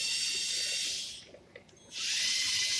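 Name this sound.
electric motor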